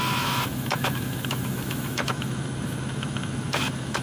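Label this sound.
hum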